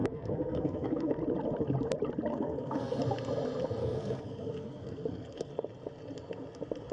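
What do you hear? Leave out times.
Muffled underwater gurgling and bubbling water, a dense churning wash.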